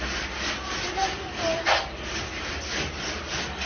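Repeated hand-worked rubbing strokes against a puttied plaster wall, a few strokes a second, as the surface is smoothed before painting.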